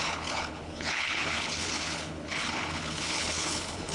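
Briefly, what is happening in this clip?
Skis carving giant slalom turns on hard-packed snow, their edges scraping past in several separate swooshes.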